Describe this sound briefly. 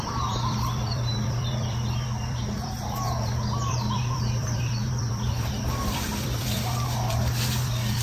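Outdoor ambience: birds calling repeatedly in short chirps over a steady low hum.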